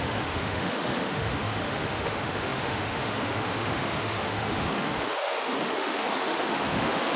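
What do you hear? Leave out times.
A steady, even rushing noise that does not let up, spread evenly from low to high pitch with no voices standing out.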